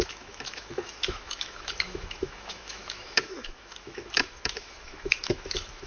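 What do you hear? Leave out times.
Close-miked eating: two people chewing with lip smacks and wet mouth clicks while their fingers mix rice and curry, an irregular stream of small clicks and squelches.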